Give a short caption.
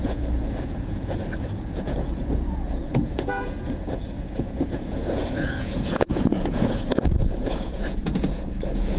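Car cabin road and engine noise while driving on a city street.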